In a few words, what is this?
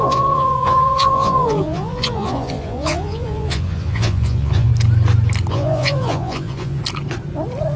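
animal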